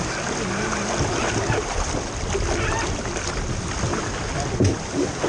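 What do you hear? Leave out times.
Water rushing along the hull of a small racing sailboat under sail, with wind on the microphone and faint voices.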